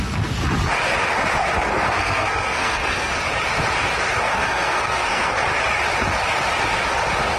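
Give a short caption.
Express train running at about 128 km/h, heard from inside the coach: a heavy rumble with irregular clatter from the wheels on the track.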